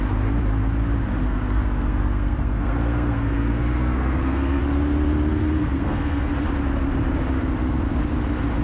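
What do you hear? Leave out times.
Motorcycle engine running at low road speed, its pitch climbing and falling again several times as the throttle is opened and closed, over a steady rush of wind and road noise.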